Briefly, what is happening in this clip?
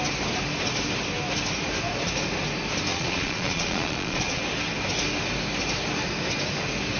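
Pasta packaging line machinery running steadily.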